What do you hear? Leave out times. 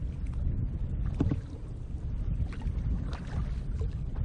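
Sea kayak paddling.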